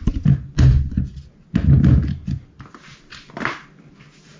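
Handling noise as the camera is carried and set down: a few light knocks, a heavy thump about half a second in, then a low rustling rumble around one and a half seconds in.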